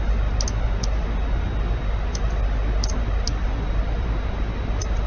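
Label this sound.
computer mouse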